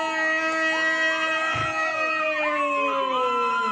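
A man's voice holding one long, unbroken goal shout, its pitch sinking slightly near the end, with spectators shouting and cheering around it.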